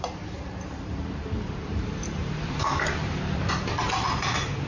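Ceramic bowls knocking and clinking as they are handled and set down: one light click a quarter-second in, then a run of soft knocks and rattles from about three seconds on.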